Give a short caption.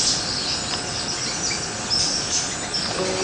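Tropical forest birds and insects: quick runs of short high chirps over a steady insect hiss.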